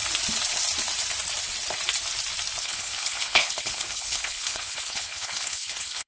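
Crumbled boiled potatoes sizzling in hot oil with cumin seeds in a steel kadhai: a steady frying hiss with a few scattered clicks. The sound cuts out for a moment near the end.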